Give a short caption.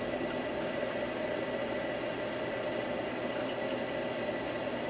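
Steady whir of a small electric fan, even and unchanging, with a faint high whine and a few faint light clicks.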